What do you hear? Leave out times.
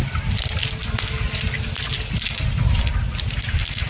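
A wet cast net being shaken and worked by hand on grassy mud: it rustles and crackles, with scattered sharp clicks and patters as the small catch tumbles out of the mesh. A steady low rumble runs underneath.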